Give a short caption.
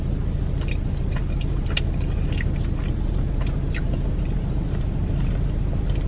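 Close-miked chewing of pizza, with small wet clicks and crunches of the mouth scattered through, over a steady low hum inside a car.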